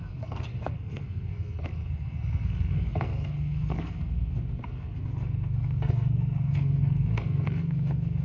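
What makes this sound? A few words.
handling noise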